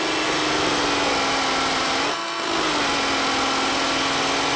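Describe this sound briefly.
Ryobi One+ brushless hammer drill drilling into a concrete block, its motor pitch dropping and wavering under load.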